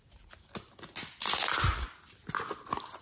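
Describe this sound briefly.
Hands squeezing and pulling apart foam clay and handling small plastic tubs and lids: a close, irregular run of sticky tearing, crackles and clicks.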